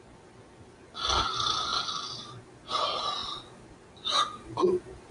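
A man snoring with his head tipped back, mock-asleep: two long breathy snores, then two short, sharper sounds near the end as he comes to.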